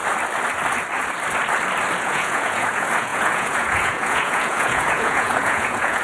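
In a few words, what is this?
applause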